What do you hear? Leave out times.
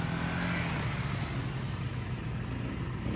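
Small ATV engine running steadily while riding, its revs rising and falling several times.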